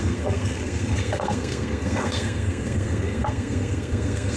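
Wooden spoon scraping fried onions out of a cooking pot onto a steel plate: a few short scrapes and taps over a faint, steady sizzle of hot oil.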